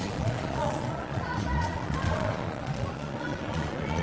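Echoing sports-hall hubbub of many players' voices and calls, with volleyballs being hit and bouncing on the wooden floor; one sharp hit lands right at the start.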